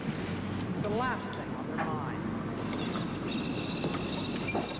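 Indistinct voices from the series' soundtrack over a steady hiss, with a steady high tone lasting about a second and a half a little past the middle.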